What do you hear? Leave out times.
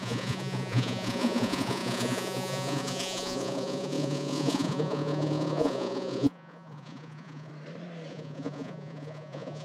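Rally cars at full throttle on a tarmac stage, engines climbing in pitch through the gears with a short break at each shift.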